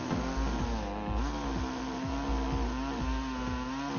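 Chainsaw cutting through a log, its motor running at a steady pitch that dips slightly now and then as the chain bites into the wood.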